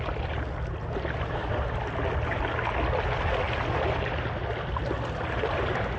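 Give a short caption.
Wind rumbling on the microphone over shallow seawater lapping against rocks, with hands splashing in the water as a squid is rinsed.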